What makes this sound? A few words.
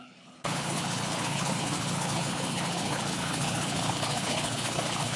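lawn tractor engine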